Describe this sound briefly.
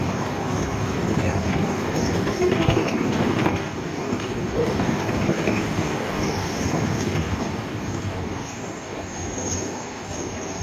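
Steady engine and road noise heard from inside a vehicle driving on a wet road in heavy rain.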